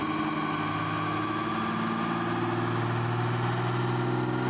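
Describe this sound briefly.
2007 Dodge Ram's Cummins inline-six turbo-diesel idling steadily, its drone wavering slowly in pitch without revving.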